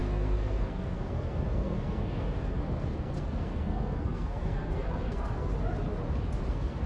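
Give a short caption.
City street traffic: a steady din of cars and motor scooters.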